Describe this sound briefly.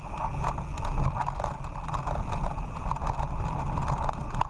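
Mountain bike descending fast on a rough gravel track: tyres crunching over loose stones and the bike rattling with constant small knocks, over a steady low rumble of wind on the microphone.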